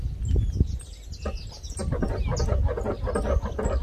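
Birds chirping over a steady low wind rumble on the microphone; about halfway through, a fast, rhythmic pulsing sound sets in and becomes the loudest thing.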